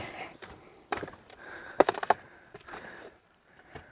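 A few sharp knocks and cracks, with a quick cluster of them about two seconds in, then quieter toward the end.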